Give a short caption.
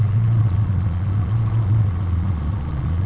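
Small outboard motor running steadily at low trolling speed, a low even hum with no change in pitch.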